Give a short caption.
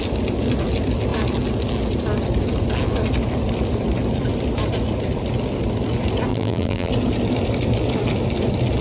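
A cluster of honey bees in an opened hive humming steadily, with many tiny scattered ticks over the hum.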